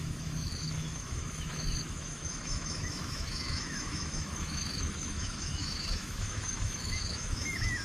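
Insect chorus: a steady high drone with a short buzzing chirp repeating about once a second, and a few brief higher chirps. Underneath is a steady low rumble and hiss.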